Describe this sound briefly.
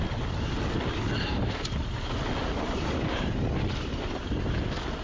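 Wind buffeting the camera microphone and mountain-bike tyres rumbling over a dirt trail on a fast descent, with knocks and rattles from the bike over rough ground.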